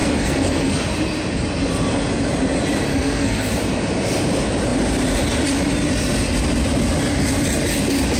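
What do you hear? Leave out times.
Freight train of autorack cars passing at close range: a steady, loud noise of steel wheels rolling over the rails, with a steady low tone running through it.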